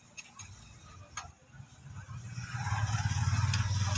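An engine running with a low, evenly pulsing rumble that swells in from about halfway through and then holds steady. A few light metallic clicks of a wrench on the fuel-line fittings come before and during it.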